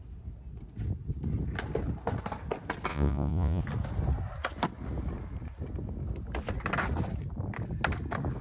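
Skateboard wheels rolling on concrete with a continuous rumble, broken by several sharp clacks of the board against the concrete pad.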